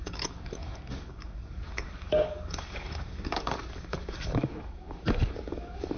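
Handling noise from a suede handbag being opened and an item pulled out of it: rustling with a few sharp knocks, the loudest a short ringing tap about two seconds in and two more knocks near the end.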